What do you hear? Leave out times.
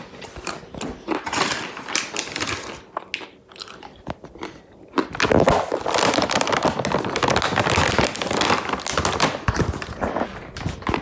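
A person chewing almonds right at the microphone.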